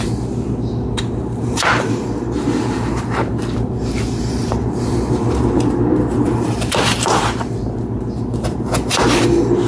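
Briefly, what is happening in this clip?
Chef's knife chopping peeled russet potatoes into chunks on a cutting board.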